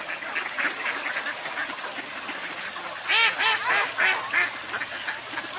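A flock of mallards and Canada geese calling: a steady chatter of quacks, with a run of several louder calls about three seconds in.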